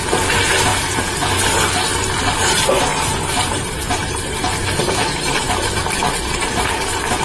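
Wooden spatula gently stirring prawn curry in a clay pot as it cooks on the flame, faint, with a small click about two and a half seconds in.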